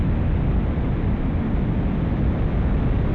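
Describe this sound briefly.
Motor and propeller of a model thermal glider running at a steady pitch.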